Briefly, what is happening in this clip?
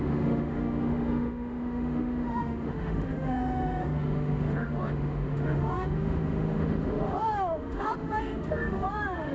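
1971 Pontiac Firebird's engine running at steady track speed, heard from inside the car. Its pitch holds through most of the lap.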